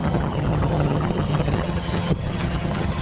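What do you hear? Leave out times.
DJI Phantom 1 quadcopter's electric motors and propellers running, a steady multi-toned drone heard close up from the camera on the aircraft. The pitch shifts slightly a couple of times as it manoeuvres.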